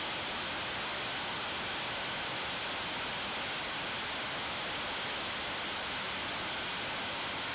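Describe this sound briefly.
Liquid-propellant rocket engine, the 7-tonne-class test model for the Korean launch vehicle, firing at steady thrust during a hot-fire test: a loud, even rushing roar with no change in level.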